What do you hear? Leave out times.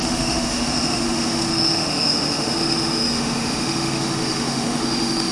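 Hotpoint WMFUG742 washing machine's drum spinning down after a spin, the smooth-sounding motor's whine falling slowly in pitch as the level eases off. Under it is a low hum that swells and fades from the slightly unbalanced load.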